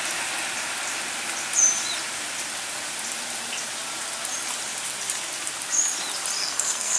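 Steady hiss of light rain, with a few short, high, falling bird chirps about one and a half seconds in and a cluster of them near the end.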